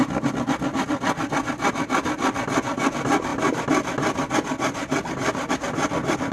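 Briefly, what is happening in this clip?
A few sharp knocks.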